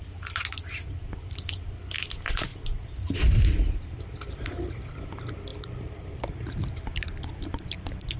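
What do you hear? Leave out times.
ASMR mouth sounds close to a microphone.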